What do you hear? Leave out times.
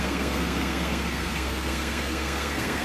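Container freight train passing at speed: a steady, loud rolling rumble of the wagons, with occasional sharp wheel clicks.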